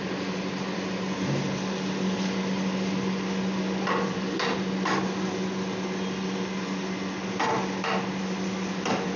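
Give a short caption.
Steady low machine hum, with a string of sharp knocks.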